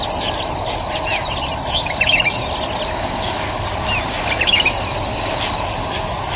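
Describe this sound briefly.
Steady, high-pitched trilling of an insect chorus.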